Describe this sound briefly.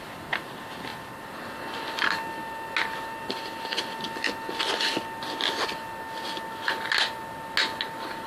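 Hard plastic coin slabs clicking and clacking as they are picked up, set down and knocked against one another, in irregular clusters of sharp clicks.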